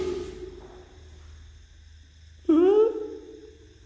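A man calling out with long drawn-out shouts, twice: one dying away at the start and another about three seconds in, each rising in pitch, held, then fading.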